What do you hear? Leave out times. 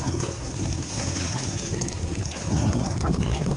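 Boat's outboard motor idling steadily, with wind on the microphone and a few light knocks.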